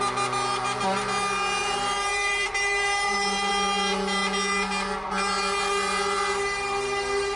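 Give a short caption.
Air horns of several lorries sounding together in long, overlapping held tones as the trucks drive slowly past, over their engines.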